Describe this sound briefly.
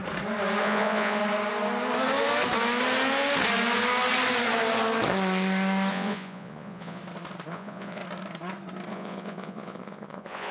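Touring race car engines at full throttle on a hillclimb, revving up hard and dropping back at each quick upshift, in several separate passes.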